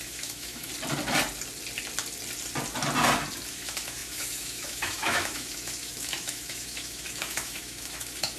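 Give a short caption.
Bacon sizzling in a frying pan, a steady hiss, while being turned with a spatula.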